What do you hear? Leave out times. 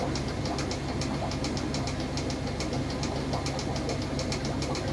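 A small machine humming steadily with a fast, even ticking running through it.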